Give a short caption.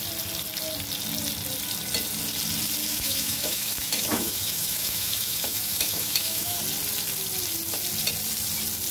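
Minced garlic and onion sizzling in hot oil in a wok, with a spatula scraping and tapping against the pan as it is stirred.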